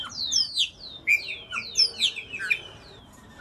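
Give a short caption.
Giant cowbird (iraúna-grande) singing.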